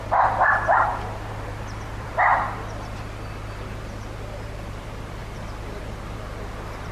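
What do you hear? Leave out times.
A dog barking in three short bouts.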